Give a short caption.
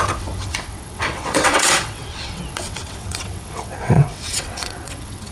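A card-stock paper butterfly being handled and folded along its score line.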